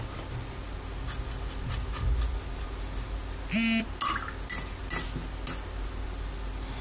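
A brief buzz, then four sharp ringing clinks about half a second apart, as a paintbrush is tapped against a glass water jar.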